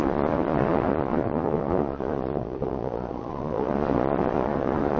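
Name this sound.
wind noise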